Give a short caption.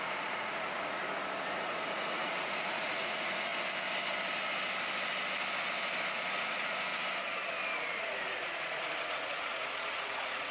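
Fire department ladder truck's diesel engine idling steadily.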